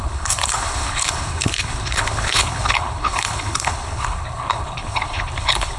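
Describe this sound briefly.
A dog chewing dried duck bones.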